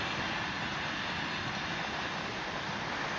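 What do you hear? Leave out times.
Steady rolling rumble of a freight train of tank-container wagons moving away along the track, with wind on the microphone.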